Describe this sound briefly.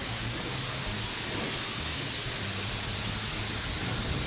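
Self-service car wash high-pressure wand spraying water onto a car: a steady, even hiss of spray.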